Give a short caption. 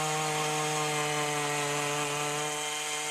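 Earthquake E43 one-man post-hole auger's 43cc two-stroke engine running steadily under load as its bit bores into the ground.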